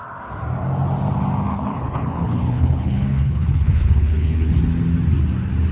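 Low, steady rumble of a motor vehicle's engine that swells up about half a second in and holds.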